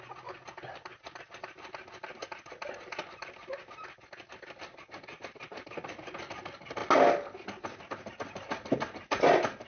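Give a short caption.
Trolley jack being worked by its long handle: faint clicking and creaking.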